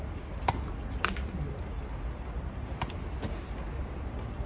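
Tennis ball being hit back and forth in a rally on a grass court: sharp pops of racket strings striking the ball, with its bounces, about five in all and irregularly spaced, over a steady low outdoor rumble.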